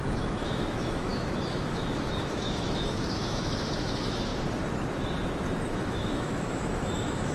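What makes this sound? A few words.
songbird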